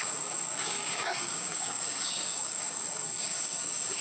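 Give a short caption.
Steady high-pitched insect drone.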